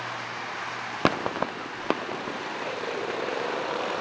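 Aerial fireworks shells bursting at a distance: one sharp bang about a second in, followed by three smaller pops over the next second, over a steady background hiss.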